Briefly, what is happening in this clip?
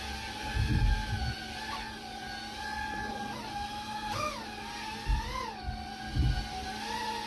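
Tiny whoop quadcopter's small brushless motors whining in flight, the pitch rising and falling with the throttle.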